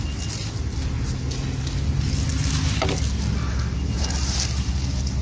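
Hands and a short spade digging through loose, damp soil, with soft rustling and scraping of dirt and dead potato vines over a low steady rumble, and one sharp click a little past halfway.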